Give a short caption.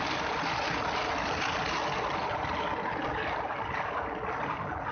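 Wind rushing over the microphone on a moving motorcycle, with the motorcycle's engine running under it: a steady, loud rush.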